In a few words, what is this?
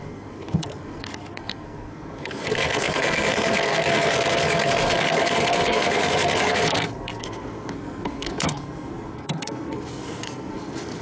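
sewing machine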